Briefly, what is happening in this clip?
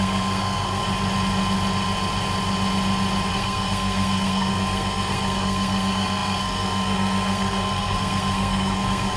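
Wood lathe running at speed with a steady motor hum that swells gently and regularly, while a pen blank spinning on its mandrel is buffed with a cloth to polish a microcrystalline wax finish.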